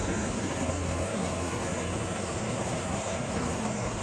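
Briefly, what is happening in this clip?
Wheat thresher running at working speed, driven off the PTO of a Massey Ferguson 240 tractor whose diesel engine runs steadily. Wheat sheaves are being fed through the drum. The result is a loud, continuous mechanical drone with a low hum under it.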